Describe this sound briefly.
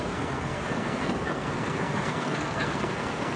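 Diesel engine of a small shunting locomotive running steadily as it moves slowly past at close range, hauling brake vans.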